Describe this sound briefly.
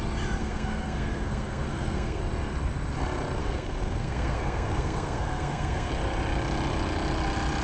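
Electric RC V-hull boat's motor and two-blade propeller running out on the water, a faint whine that shifts in pitch as the boat speeds up and slows. Under it is a steady low rumble.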